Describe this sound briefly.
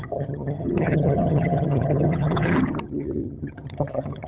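Diver breathing underwater through a regulator.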